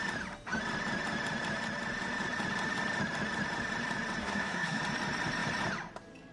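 Mini portable sewing machine running steadily, stitching a seam through fabric. It stops briefly about half a second in, then runs on and cuts off near the end.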